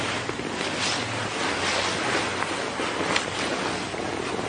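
Nylon sleeping bag and sleeping pad rustling and swishing in a run of short swishes as a person climbs into the bag and settles down.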